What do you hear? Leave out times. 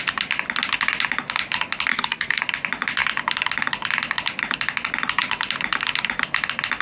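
Fast, continuous typing on a mechanical keyboard with lubed KTT Strawberry linear switches, in a stacked acrylic case with a top-mounted Gravoply plate, a three-layer tape mod and no foam.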